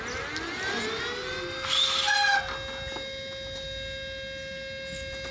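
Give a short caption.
Alarm siren sounding.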